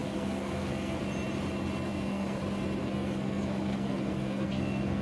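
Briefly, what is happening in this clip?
Heavy diesel engines of a truck and a Wirtgen cold milling machine running steadily, a constant low drone heard from inside the truck's cab.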